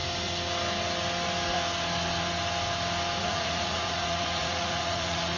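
Steady background hum and hiss with a few constant tones and no distinct event.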